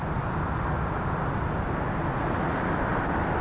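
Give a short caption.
Jet engine noise from an Airbus A320 rolling on the runway.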